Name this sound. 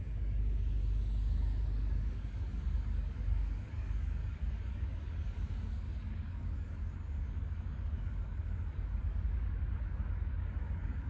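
snow blower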